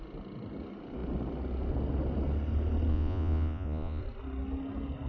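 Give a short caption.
Bajaj Pulsar 150 motorcycle engine running at road speed, with wind and road noise on the camera's mic.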